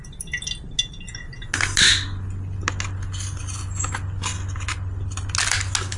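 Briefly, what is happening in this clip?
Crinkling and rustling of a clear plastic packet being handled, with small clicks and light knocks on the table.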